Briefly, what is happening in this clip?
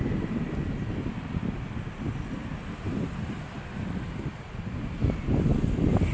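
Gusty wind buffeting the microphone in uneven surges, mixed with road traffic passing on the street alongside.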